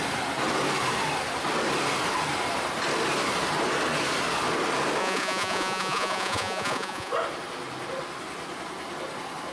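Suzuki Access 125 scooter's single-cylinder four-stroke engine, freshly reassembled, running and revved up and down, then dropping to a quieter idle about six and a half seconds in, with one short blip of the throttle soon after.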